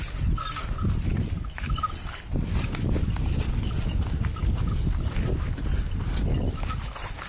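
Khillar bull and its handlers walking through grass, with irregular soft steps and rustling over a steady low rumble.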